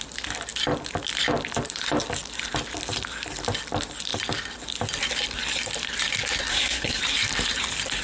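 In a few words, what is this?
plastic bag, whisk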